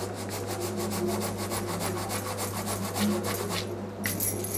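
Palms rubbing briskly together to crush ajwain (carom seeds): a fast, dry rasping of many short strokes, several a second, that stops about three and a half seconds in, with a few last rubs near the end.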